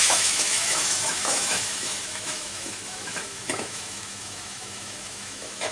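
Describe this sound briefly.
Grated raw mango and jaggery sizzling in a stainless steel wok as a spatula stirs them, with a few light knocks of the spatula against the pan.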